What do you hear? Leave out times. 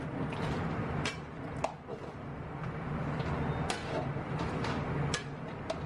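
Long metal ladle stirring a large aluminium stockpot, scraping and knocking against the pot with scattered sharp clanks, over a steady background rush.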